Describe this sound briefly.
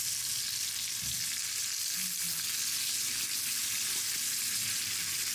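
Bacon-wrapped asparagus sizzling in a frying pan, a steady high hiss.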